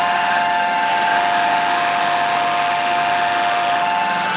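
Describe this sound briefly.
Mobile feed mill truck running under load: its diesel engine drives the mill and the air system that sucks shelled corn from a grain bin through the suction hose. A steady loud drone with a high whine over it that drops out briefly and comes back.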